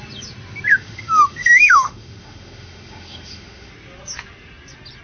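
Black-naped oriole calling: a short phrase of three loud, fluty whistled notes that glide up and down, about a half to two seconds in. Faint, short high chirps sound around it.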